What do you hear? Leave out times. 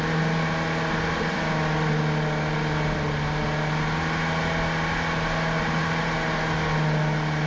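Daihatsu Feroza's four-cylinder engine heard from inside the cabin while driving.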